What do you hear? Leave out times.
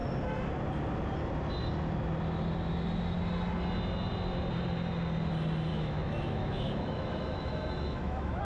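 Steady road and traffic noise from riding a motorcycle slowly through busy city traffic, with vehicle horns honking several times.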